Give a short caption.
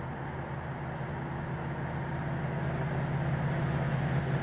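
HO-scale model diesel locomotives running along the track, their motor hum and wheel noise growing louder as they approach.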